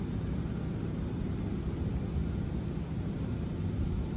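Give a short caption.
Steady low engine rumble of heavy machinery running, with no distinct knocks or clanks.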